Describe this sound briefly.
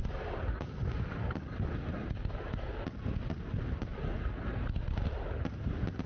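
Aerial fireworks display going off in quick succession.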